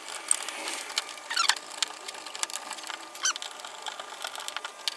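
Insulated electrical wires squeaking and rubbing as they are pulled by hand through a plastic conduit elbow on a wall box, with a few short squeaks and scattered light clicks.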